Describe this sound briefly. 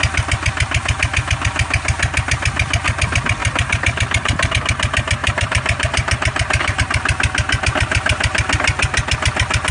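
Two-wheel walking tractor's single-cylinder diesel engine running steadily under load while plowing wet rice-field mud with cage wheels, a rapid, even exhaust beat that does not change.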